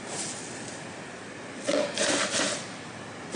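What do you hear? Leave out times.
Dry sphagnum moss being handled in a clear plastic cup.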